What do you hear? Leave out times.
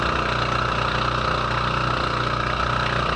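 A small boat's engine running steadily under way.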